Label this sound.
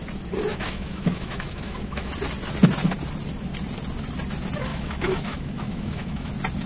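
cat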